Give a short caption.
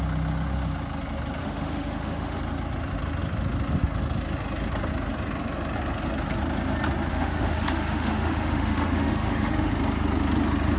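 The four-cylinder Perkins 4.270 diesel engine of a 1935 Baguley 2 ft gauge locomotive running steadily as the locomotive moves along the track.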